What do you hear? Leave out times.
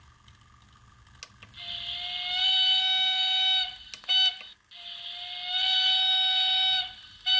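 Sampled steam whistle from the ESU LokSound sound decoder in a Märklin BR 85 model steam locomotive.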